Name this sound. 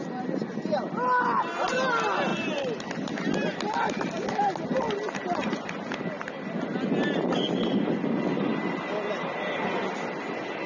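voices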